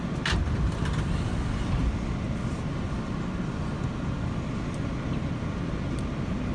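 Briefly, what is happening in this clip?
Interior of an R160A subway car.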